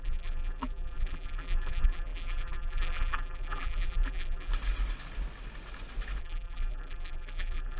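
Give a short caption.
Mountain bike rattling over a rough, rocky dirt singletrack on a descent: irregular clicks and knocks from the bike and tyres on stones, over a constant deep rumble of wind buffeting the helmet-mounted microphone.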